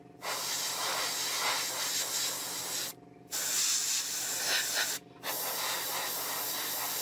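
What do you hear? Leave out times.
Airbrush spraying a light mist coat of grey primer at low air pressure.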